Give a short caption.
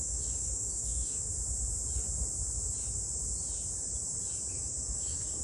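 Steady, high-pitched insect chorus of summer crickets or cicadas.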